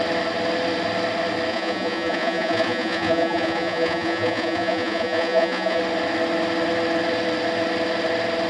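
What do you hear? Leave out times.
Tetras ultralight aircraft's engine and propeller running steadily in flight: a constant drone with several steady tones over a hiss.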